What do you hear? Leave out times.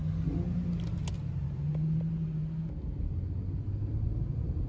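Muffler-deleted exhaust of a 2014 Chevrolet Camaro's 3.6-litre V6, heard from inside the cabin. It drones steadily at cruising speed.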